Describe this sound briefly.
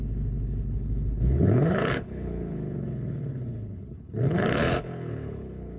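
Ford Mustang Dark Horse's 5.0-liter Coyote V8 idling through its active-valve quad-tip exhaust.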